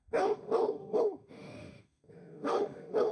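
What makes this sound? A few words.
dog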